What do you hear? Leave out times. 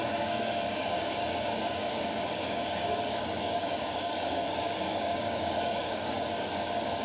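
Model Class 142 Pacer's sound decoder playing a diesel engine idling steadily through its small speaker.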